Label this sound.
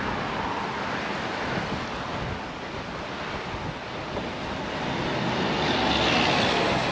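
wind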